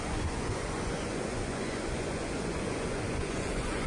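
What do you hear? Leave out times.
Steady rush of sea surf and wind.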